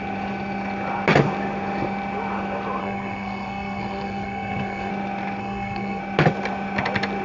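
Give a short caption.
Key presses on a computer keyboard.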